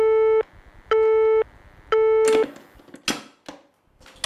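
Telephone busy (disconnect) tone from a corded handset: three beeps of about half a second each, once a second, the sign that the other party has hung up. The beeps stop and a few sharp clicks and knocks follow as the handset is put down.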